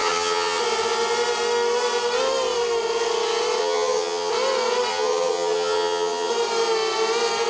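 Small FPV hexacopter's brushless motors and propellers whining steadily as it lifts off, the pitch briefly rising twice as the throttle shifts.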